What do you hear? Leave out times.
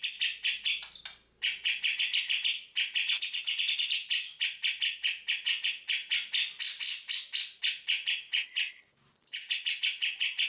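Caged cucak jenggot (grey-cheeked bulbul) singing a lot.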